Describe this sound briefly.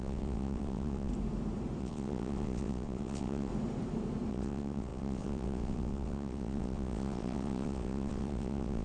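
Steady cabin noise of a Boeing 737-500 taxiing, heard from inside the cabin over the wing: the low, even hum of its CFM56-3 jet engines at taxi power, with a few faint clicks.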